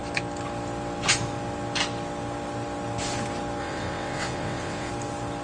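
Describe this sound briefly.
A steady electrical hum with a few sharp, irregular clicks or taps.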